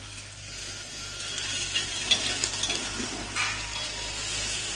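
Rubber tracks of an Action Trackchair pushing through tall grass and weeds, a crackling rustle of flattened stems with small snaps. It gets louder about two seconds in as the chair comes closer.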